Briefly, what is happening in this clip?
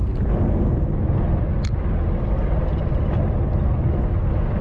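Fishing boat's engine running steadily.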